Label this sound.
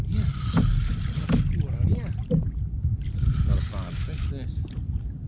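fishing reel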